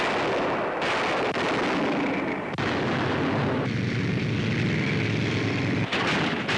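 Tanks firing and moving: a continuous loud mix of engine noise and gun blasts, changing character abruptly several times.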